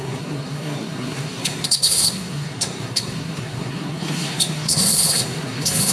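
Infant long-tailed macaque giving a string of short, shrill distress squeals at irregular intervals, the longest about four and a half seconds in. A steady low hum runs underneath.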